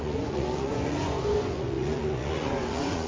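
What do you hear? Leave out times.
Dirt track race cars running laps on the oval, their engines rising and falling in pitch as they go through the turns and down the straights.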